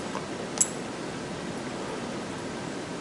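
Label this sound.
fishing lure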